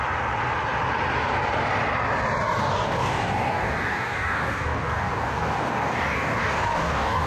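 A vehicle's steady rushing noise, its tone sweeping slowly down and back up.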